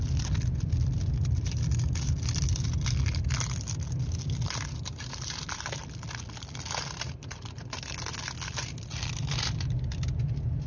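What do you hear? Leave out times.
Plastic wrapping crinkling and tearing as a trading card deck is unwrapped.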